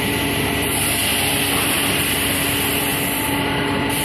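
Ceramic honeycomb extrusion and cutting line running: a steady mechanical drone with several constant humming tones.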